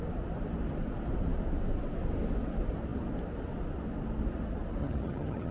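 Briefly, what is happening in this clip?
Steady city street traffic noise heard from a moving bicycle, with a constant low rumble.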